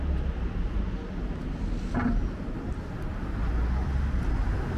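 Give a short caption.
Road traffic.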